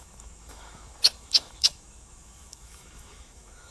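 A dog barking three times in quick succession, short sharp barks.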